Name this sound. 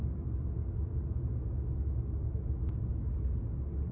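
vehicle interior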